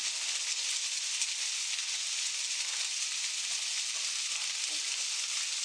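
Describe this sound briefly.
Food sizzling steadily in a frying pan, a continuous hiss.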